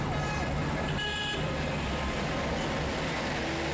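Busy road traffic with a steady engine drone. A warbling siren wails up and down about three times a second and stops within the first second, and a short horn toot sounds about a second in.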